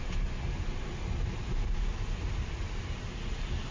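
Steady road and wind noise inside a Tesla's cabin at highway speed, mostly a low tyre rumble, as the electric car slows under regenerative braking after the accelerator is released.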